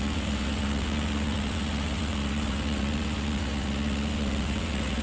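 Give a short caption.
Van's RV-6 light aircraft's piston engine and propeller droning steadily, heard inside the cockpit. The engine note shifts a few times.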